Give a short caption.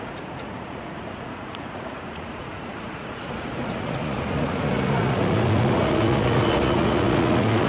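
City street traffic.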